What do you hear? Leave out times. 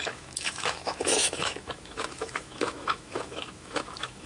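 A person eating close to the microphone: quiet chewing with many short, crisp crunching clicks as she works through spicy papaya salad (som tam pla ra) with rice noodles and small fermented pork balls.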